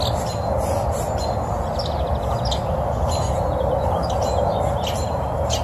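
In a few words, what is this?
bird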